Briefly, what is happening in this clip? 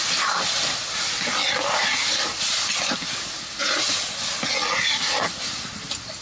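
Boiled red lentils and spinach hissing and sizzling in a hot kadai of oil and fried onions, the sizzle dying down as a steel ladle stirs it with short scrapes and knocks against the pan.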